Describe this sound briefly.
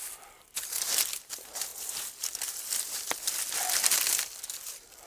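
Dry water reed rustling and crackling in irregular bursts as a bundle is worked by hand against a thatched roof.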